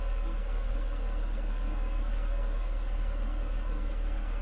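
A heavy engine idling steadily, a low rumble.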